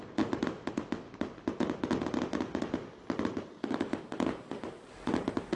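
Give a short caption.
Aerial fireworks display going off in a dense barrage.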